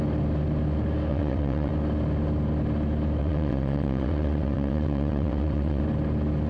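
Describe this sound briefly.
Piper PA-28 light aircraft's single piston engine and propeller droning steadily in cruise, heard inside the cockpit.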